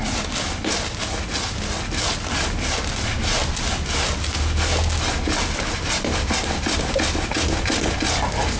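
Zenith 502 silvertip badger shaving brush working wet shaving cream into a lather directly on the face over two days' stubble: many quick, irregular rubbing strokes of wet bristles.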